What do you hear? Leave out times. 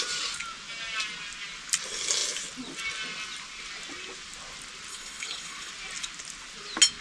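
Farm animals bleating: several quavering calls, with a few sharp clicks in between.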